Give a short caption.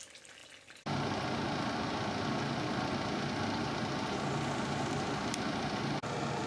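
Peppers frying slowly in hot oil in a frying pan.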